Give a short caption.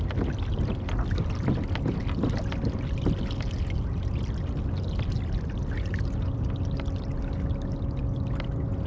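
Water swishing and lapping against a kayak hull as the kayak moves, over a steady low rumble, with a faint steady hum.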